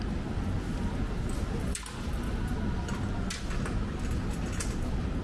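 Wet city street at night: a steady wash of rain and street noise with a low rumble, broken by a few light ticks and clinks.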